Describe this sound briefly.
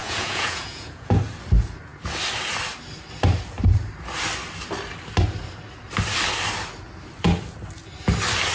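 A hand rubbing butter into flour and working crumbly dough in a plastic mixing bowl.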